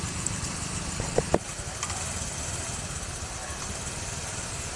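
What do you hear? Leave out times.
Motor vehicle engines running in a flooded street: a steady low rumble under a haze of noise.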